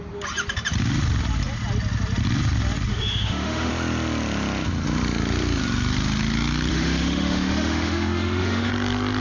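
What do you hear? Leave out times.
Royal Enfield Interceptor 650's parallel-twin engine revving and pulling away, its pitch rising steeply as it accelerates.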